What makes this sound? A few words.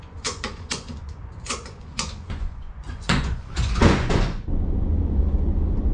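van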